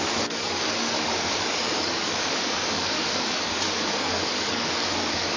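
Steady rushing hiss of a gas stove burner on a high flame under a pan while a kuboos flatbread cooks dry on it.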